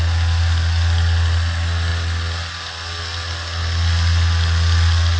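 A steady low motor hum that fades a little about two and a half seconds in and then swells again, over a light hiss.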